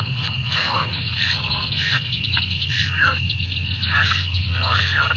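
Pond or marsh ambience: frogs croaking at irregular intervals over a steady high-pitched trill.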